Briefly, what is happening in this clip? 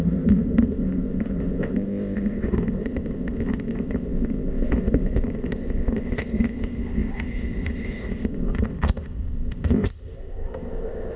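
Steady electric motor whine from a small ridden electric vehicle such as a personal mobility device, with clicks and rattles from bumps in the path.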